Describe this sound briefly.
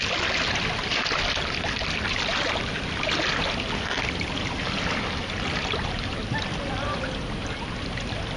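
River water lapping and sloshing against shoreline rocks, with irregular louder surges of splashing.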